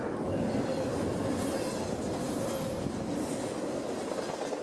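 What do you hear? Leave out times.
Double-stack intermodal freight train rolling past at close range, its wheels on the rail making a steady, loud running noise.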